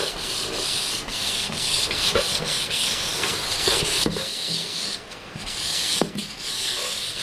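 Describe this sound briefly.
Whiteboard duster rubbing marker writing off a whiteboard in repeated back-and-forth strokes, a steady dry scrubbing hiss with brief pauses between strokes.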